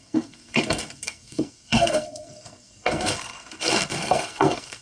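Kitchen cooking sounds: a utensil knocking against a pot and dishes in a series of sharp clacks, with a stretch of stirring noise in the middle.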